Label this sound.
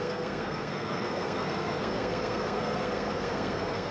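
freight train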